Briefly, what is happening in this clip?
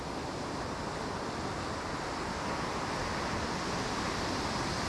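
Ocean surf breaking and washing up a sandy beach, a steady noise that swells and eases slowly, with wind on the microphone.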